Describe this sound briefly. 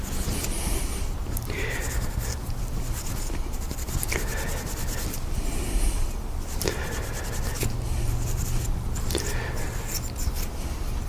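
Hands rubbing and scraping the small metal parts of a motorcycle fuel tap (petcock) as it is taken apart and cleaned, with scattered light clicks.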